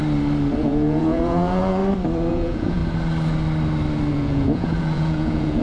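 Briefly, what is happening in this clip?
Kawasaki Z H2's supercharged inline-four running through a Villain aftermarket exhaust while riding.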